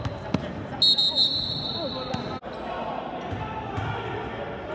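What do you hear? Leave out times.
Sounds of an indoor basketball game: a ball bouncing on the court and voices of players and spectators, echoing in a large gym hall.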